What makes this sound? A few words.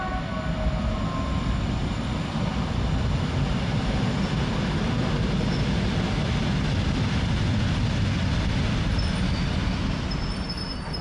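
train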